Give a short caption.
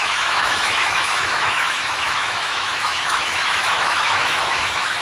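Heavy rain falling outside, a steady even hiss that holds unchanged throughout.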